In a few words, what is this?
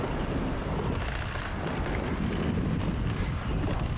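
wind noise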